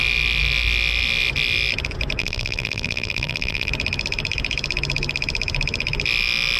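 Homemade relay buzzer, a 12 V relay switching itself on and off through its own contact and driving a small speaker, giving a loud steady high-pitched buzz. About one and a half seconds in, with a capacitor held across the circuit, the buzz turns into a rapid pulsing chatter. Near the end it returns to the steady buzz.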